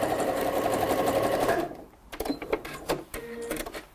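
Janome electric sewing machine running a zigzag stitch at a steady speed, its needle ticking rapidly, then stopping just under two seconds in. A few sharp clicks and knocks follow as the machine and fabric are handled.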